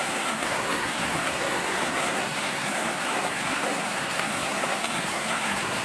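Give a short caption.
Small rocky forest river rushing over stones.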